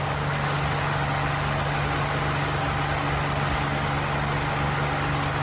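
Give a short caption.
Steady mechanical hum with an even hiss behind it, with no distinct events.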